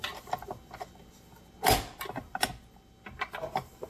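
Metal dough hook being pushed and twisted onto a KitchenAid stand mixer's beater shaft, making light clicks and clinks, with one sharp metallic click about two seconds in.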